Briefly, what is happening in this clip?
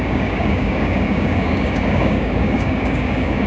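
Keisei Skyliner electric express train running at speed, heard from inside the passenger car: a steady rumble of wheels on the track.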